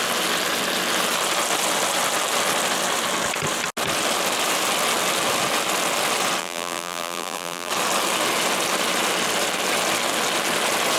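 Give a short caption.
Fish, onions and ginger sizzling steadily in sauce in a metal wok.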